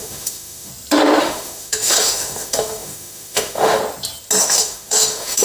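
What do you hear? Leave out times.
A metal spoon scraping across a metal kadai and scooping out roasted walnuts and cashews, with a faint sizzle from the hot pan.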